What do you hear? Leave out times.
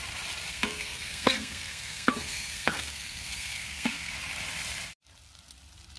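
Quail fry in onion-tomato masala sizzling in a large iron kadai.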